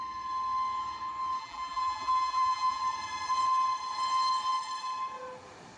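Train horn blowing one long, loud, steady blast, fading out and stopping shortly before the end.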